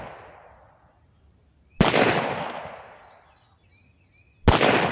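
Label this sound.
revolver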